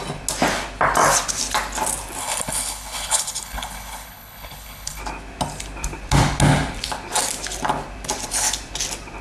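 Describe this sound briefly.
A garlic bulb being pulled apart by hand and its cloves peeled, the papery skins crinkling and tearing in irregular rustles, with a couple of sharp knocks against the wooden cutting board.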